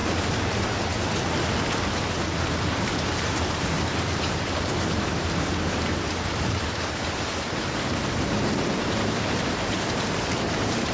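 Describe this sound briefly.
Steady heavy rain during a thunderstorm.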